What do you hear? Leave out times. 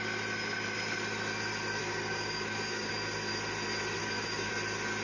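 Tool-post grinder on a lathe grinding the crank pin journal of a Sea-Doo 4-TEC crankshaft: a steady motor whine with the grinding wheel running against the spinning steel pin. It is taking the scored journal down for a half-millimetre undersize bearing.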